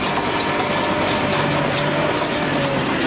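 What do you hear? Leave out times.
Komatsu D61PXi-23 crawler bulldozer working gravel: its diesel engine runs steadily under load while its steel tracks clank and rattle.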